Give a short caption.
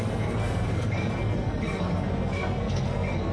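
Amtrak San Joaquins passenger train arriving at a station platform.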